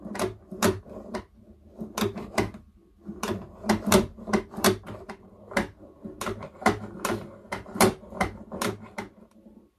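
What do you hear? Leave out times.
Old, unrestored hand-cranked Peter Pan Model 1 toy sewing machine being turned.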